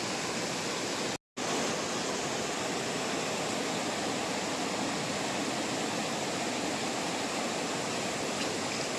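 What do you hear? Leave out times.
Fast-flowing river rushing over rocks: a steady wash of water noise.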